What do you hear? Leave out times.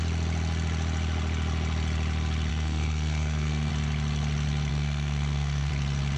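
A John Deere tractor's diesel engine running hard under dynamometer load. Its pitch sinks slowly and steadily as the load drags the revs down.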